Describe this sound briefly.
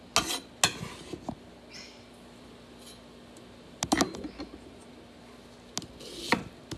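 Chef's knife chopping herbs and an onion on a wooden cutting board: irregular runs of sharp knocks on the board, broken by short pauses.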